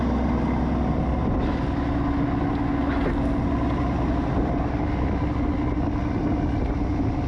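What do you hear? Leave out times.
Crab fishing boat's engine running steadily with a constant hum, under a broad rush of wind and water noise.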